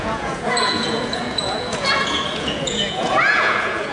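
Echoing voices of players and spectators in a sports hall during an indoor football match, with knocks of the ball on the wooden floor. Near the end there is one shrill sound that rises, holds and falls.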